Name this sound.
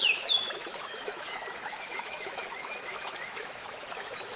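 stream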